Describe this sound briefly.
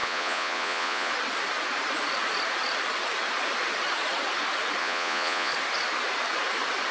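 Steady rush of flowing river water.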